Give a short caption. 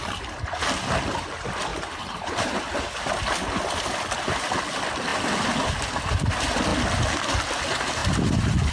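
Dogs wading and paddling through shallow river water, splashing and sloshing, over the steady rush of the water.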